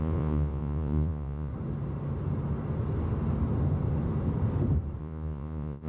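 Steady low hum and rumble of a moving car, heard from inside the cabin, with a brief break about five and a half seconds in.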